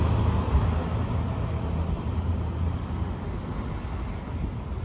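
Steady low rumble of road traffic and idling vehicles, a little louder at the start and easing off after about two seconds.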